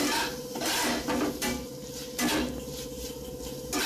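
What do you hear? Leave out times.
A flat metal spatula scraping and knocking against a nonstick kadhai as a stir-fried kurdai noodle mixture is tossed.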